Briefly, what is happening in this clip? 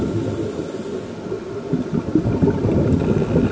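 Scuba regulator breathing heard underwater: a short hissing inhale.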